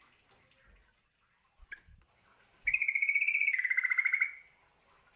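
Yellow-vented bulbul (trucukan) calling. A short chirp comes about one and a half seconds in, then a loud, rapid chattering trill lasting about a second and a half that steps slightly down in pitch halfway through.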